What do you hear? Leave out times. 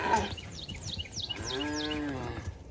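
Brahman-cross calves bawling.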